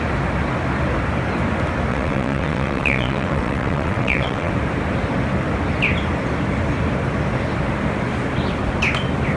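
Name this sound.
bird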